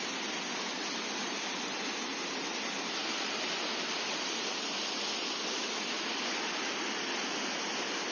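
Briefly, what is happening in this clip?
Wide, low waterfall of muddy water spilling over a ledge into churning white water: a steady, unbroken rush of falling water.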